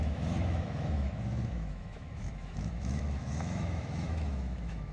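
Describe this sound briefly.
Air-cooled flat-four boxer engine of a classic Volkswagen Beetle running as the car drives, a deep rumble that swells and eases.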